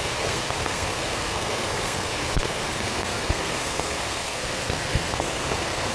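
Steady hiss of an old newsreel film soundtrack, with scattered faint crackles and one louder pop about two and a half seconds in.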